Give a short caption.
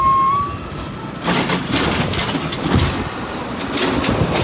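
Automated side-loader garbage trucks at work.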